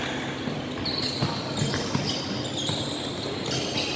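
Basketball bouncing on a hardwood gym floor as it is dribbled: a few dull thuds, with a louder knock near the end, echoing in a large gym.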